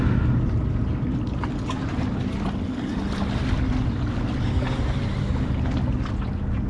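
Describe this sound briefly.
A boat engine running as a steady low drone, with wind buffeting the microphone.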